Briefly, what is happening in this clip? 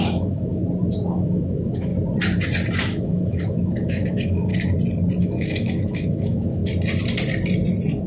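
Match head crackling and ticking irregularly as a green laser pointer's beam heats it, over a steady low hum.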